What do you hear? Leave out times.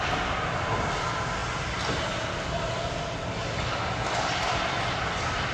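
Indoor ice rink during hockey practice: a steady low rumble under the sound of skates and sticks on the ice, with a few sharp stick or puck clicks and faint distant voices of players and coaches.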